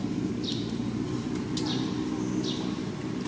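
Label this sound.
bird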